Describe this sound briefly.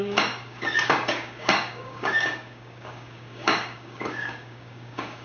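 Double-cylinder foot pump worked steadily by foot to inflate a bicycle tyre.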